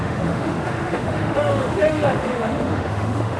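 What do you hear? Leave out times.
Downtown street ambience: car traffic moving along the street, with passers-by talking in the background.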